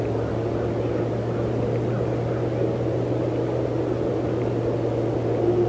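Steady low drone with a constant hum beneath it, and a short, faint higher tone about five and a half seconds in.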